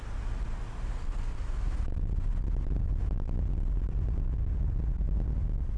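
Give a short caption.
Driving noise of a moving car.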